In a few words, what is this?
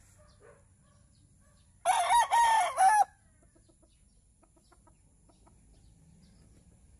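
rooster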